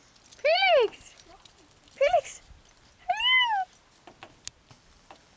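A cat meowing three times, each call rising and then falling in pitch.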